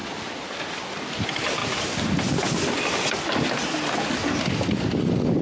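Wind buffeting an outdoor microphone, with a few sharp clicks and knocks in the middle and the rumble growing louder toward the end.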